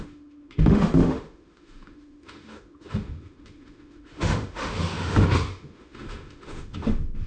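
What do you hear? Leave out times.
Clear plastic wrapping rustling and crinkling as it is pulled off a reel mower packed in a cardboard box, with knocks and thumps from handling the box and machine.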